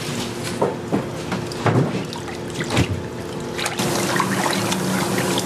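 Water running from a tap into a kitchen sink as a steady splashing flow, getting a little louder about three and a half seconds in, with a few short knocks of handling.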